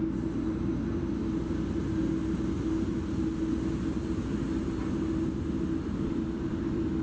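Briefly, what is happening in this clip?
Inside a Metrolink commuter-rail coach as the train rolls slowly out of the station: a steady hum over a low rumble, with a few faint clicks.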